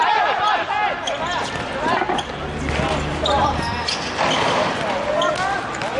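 A futsal ball being kicked and dribbled on a hard court: several sharp strikes of foot on ball, under players' shouts.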